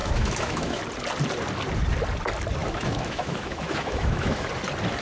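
Wind and water sloshing against a boat's hull at sea, with a steady low rumble and two small knocks, the sharper one about halfway in.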